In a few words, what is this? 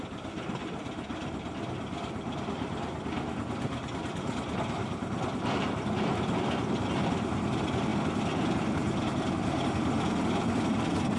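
locomotive engine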